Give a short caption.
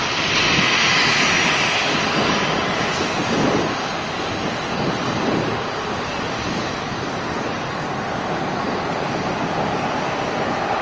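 Boeing 737-300's CFM56-3 turbofan engines at taxi power.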